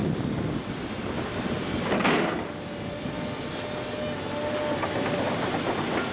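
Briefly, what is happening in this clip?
Volvo crawler excavator working: diesel engine running under load with a hydraulic whine that comes and goes, and clanking from the tracks and bucket.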